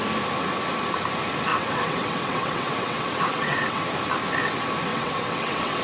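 Steady hiss-like background noise with a faint constant hum and a few faint small clicks.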